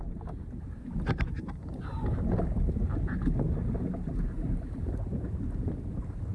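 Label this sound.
wind and water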